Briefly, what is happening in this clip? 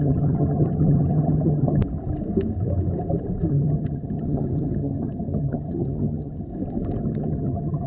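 Scuba diver's exhaled regulator bubbles gurgling past an underwater camera, heard as a muffled low wash of water noise.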